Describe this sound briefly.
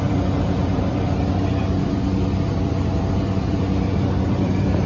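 Cabin noise of a small propeller aircraft in cruise flight: the engine and propeller make a loud, steady drone with a low hum, heard from inside the passenger cabin.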